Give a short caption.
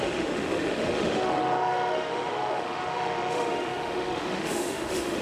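Norfolk Southern freight train passing: the diesel locomotives rumble louder as they come by.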